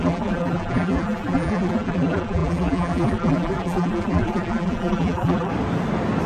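Wheels of rolling suitcases running over a hard station floor: a steady, continuous rumble, with a low steady hum underneath.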